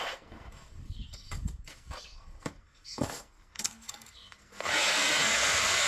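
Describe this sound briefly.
Titan hand drill driving a paddle mixer whisk through mortar in a bucket.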